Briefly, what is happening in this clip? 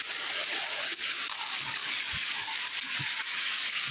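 Steady hiss of rain falling, with a few faint clinks of spoons on plates.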